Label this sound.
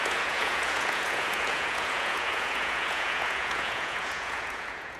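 applause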